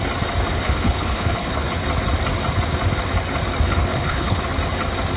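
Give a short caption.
2018 Nissan Titan V8 engine idling warm with the climate control, and so the AC compressor, switched off. Only a faint knock remains, which the owner suspects comes from a compressor clutch or accessory pulley rather than from inside the engine.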